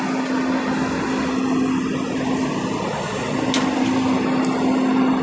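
A steady machine hum at one pitch, dropping out for a moment a little past halfway, over a haze of distant traffic noise. A single sharp click about three and a half seconds in.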